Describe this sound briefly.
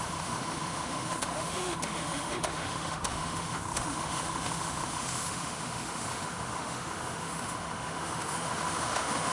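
An SUV engine idling steadily, with faint voices in the background and a few faint clicks.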